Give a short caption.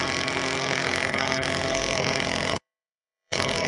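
Half-bridge solid-state Tesla coil throwing sparks: a loud, steady, pitched buzz from the arcs.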